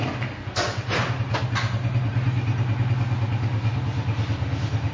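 Motorcycle engine idling steadily, with four sharp knocks or clicks in the first two seconds.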